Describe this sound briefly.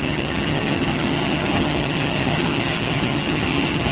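Steady, even noise of a narrow-gauge train drawing away into the distance, with no distinct beats.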